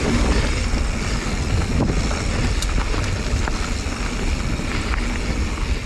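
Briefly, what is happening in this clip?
Wind rushing over an action camera's microphone as a mountain bike rolls fast along a dirt and gravel trail, with tyre noise and a few sharp knocks from the bike over bumps.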